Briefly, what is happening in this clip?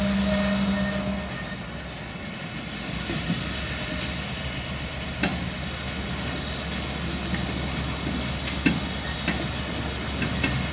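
A freight train of covered hopper cars rolling past, with a steady low rumble.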